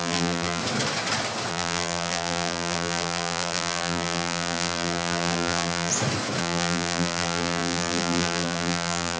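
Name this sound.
thunderstorm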